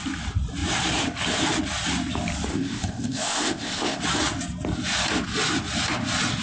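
Dry cloth rubbing across the top of an inverter battery in faint, repeated wiping strokes, dusting it off.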